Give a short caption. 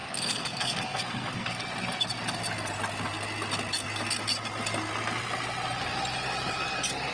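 Bulldozer's diesel engine running steadily while working, with metallic clanks and rattles over it.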